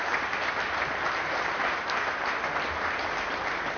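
A roomful of people applauding: many hands clapping at once in a dense, steady patter.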